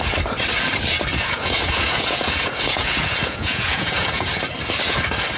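A small snow shovel scraping and scooping packed snow, a steady run of irregular crunching strokes.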